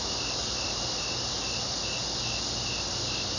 Soundscapes > Nature
Captured on 8-12-25 during a hot summer night.